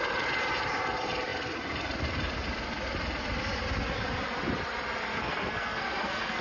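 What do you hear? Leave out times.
Helicopter flying low overhead as it comes in to land.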